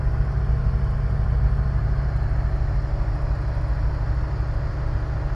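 Nanchang CJ-6 trainer's radial piston engine droning steadily in flight, heard from inside the cockpit.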